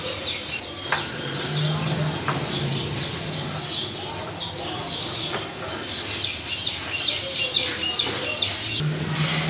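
Small birds chirping repeatedly in the background, with a few light clicks of a plastic spoon against a glass bowl.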